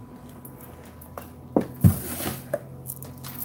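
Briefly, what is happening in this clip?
Jars, bottles and a round metal tin being moved and set down on a cloth-covered table, giving a few short soft knocks.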